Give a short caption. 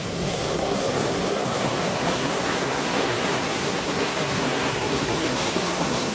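Ocean surf breaking and washing up a sandy beach.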